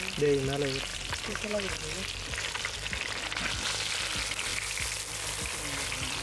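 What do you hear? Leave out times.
Hot oil sizzling steadily around two whole masala-coated red pomfret shallow-frying in a wide pan, stirred by a perforated ladle spooning the oil over them.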